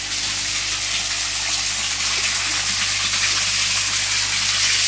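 Water running into a koi fry pond from an inlet, a steady splashing rush that grows a little louder, over a steady low hum.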